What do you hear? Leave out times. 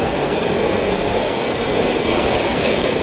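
Go-kart motor running hard, heard from the driver's seat, its pitch rising and falling as the kart goes through the corners. A few sharp knocks cut through it.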